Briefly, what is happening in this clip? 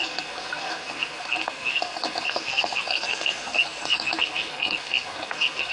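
Frogs calling.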